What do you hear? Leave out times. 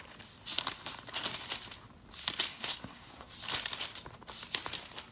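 Thin Bible pages being leafed through.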